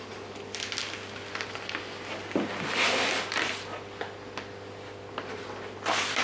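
Handling sounds at a lithography press: scattered clicks and knocks with two longer rustling scrapes, about 2.5 and 5.5 seconds in, over a steady low hum that cuts off near the end.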